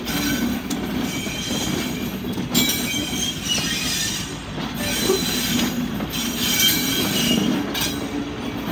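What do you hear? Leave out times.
Class 73 locomotive's diesel engine running with a steady hum as the train moves off slowly.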